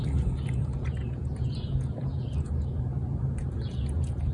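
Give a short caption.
A cat eating wet food from a plate: soft, quick chewing and lapping clicks. Birds chirp in the background over a steady low hum.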